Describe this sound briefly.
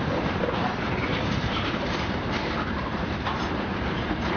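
Freight train of covered hopper wagons rolling past at close range: a steady rumble of steel wheels on the rails, with scattered sharp clicks as the wheels run over rail joints.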